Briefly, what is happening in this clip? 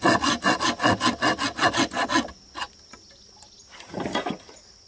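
Wood being worked by hand.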